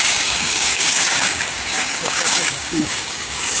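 Dry sugarcane leaves and stalks rustling in repeated surges, about one a second, as the cane is pulled together by hand and bound.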